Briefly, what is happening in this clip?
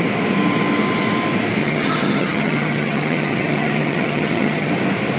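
Automatic car wash running over the car, heard from inside the cabin: rotating cloth brushes slapping the windshield and body under water spray, making a steady rumbling hiss.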